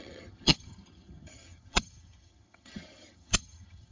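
Three sharp strikes of a Work Tuff Gear V44X bowie knife's K329 steel blade against a brick, about a second and a half apart, each with a brief metallic ring.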